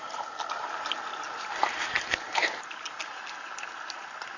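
A pet eating from a food bowl: chewing with scattered small clicks, a few louder ones around the middle, over a faint steady high hum.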